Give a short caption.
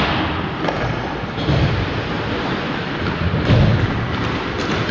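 Ice hockey play on a rink: scattered sudden thuds and knocks of pucks and sticks.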